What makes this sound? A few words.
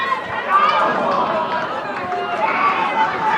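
shouting voices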